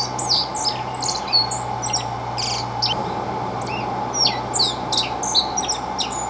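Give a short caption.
Male black-faced bunting singing: repeated short phrases of quick, high, sharp notes separated by brief pauses. A faint steady hum runs underneath.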